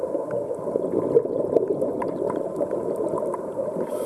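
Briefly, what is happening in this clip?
Scuba diver breathing through a regulator underwater.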